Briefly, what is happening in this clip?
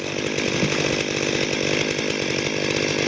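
Stihl MS 500i fuel-injected two-stroke chainsaw running at full throttle, cutting wood with a steady high engine note.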